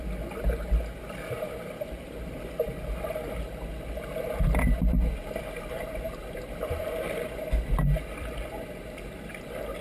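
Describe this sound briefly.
Muffled underwater pool sound heard through a submerged camera's housing.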